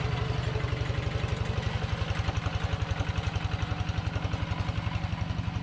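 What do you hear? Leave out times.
Kubota two-wheel hand tractor's single-cylinder diesel engine running steadily with an even, rapid chug while it pulls a plough through wet paddy mud.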